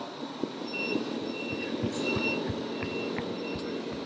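Reversing warning beeper from a radio-controlled scale truck's sound module: a steady series of short, high beeps, about three every two seconds, starting about a second in. Under it are a steady low background noise and scattered soft low thumps.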